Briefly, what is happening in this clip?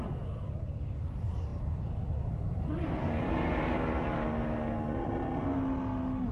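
A mammoth calling to its lost herd over a steady, low rush of blizzard wind.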